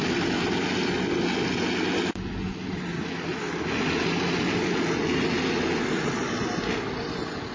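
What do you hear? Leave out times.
Shantui SD16E crawler bulldozer's diesel engine running steadily as the machine drives, rising and falling in loudness as it works.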